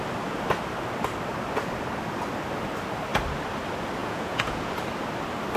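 Machete striking a bamboo pole: about six sharp, short knocks at uneven intervals, over a steady hiss.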